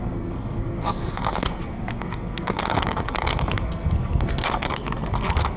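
Handling noise: fingers rubbing and tapping on the camera, a dense run of crackles and clicks starting about half a second in, over a faint steady hum.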